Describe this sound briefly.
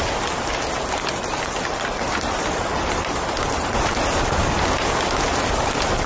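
Steady rain: an even hiss of falling rain with many individual drops ticking sharply at random through it.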